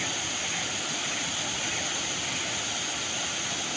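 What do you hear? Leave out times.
Waterfall pouring into a pool.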